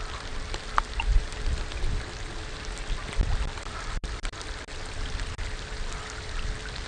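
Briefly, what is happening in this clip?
Steady rain falling on open water.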